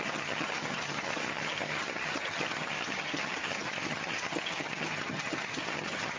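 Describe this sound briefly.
Audience applauding steadily after a concert.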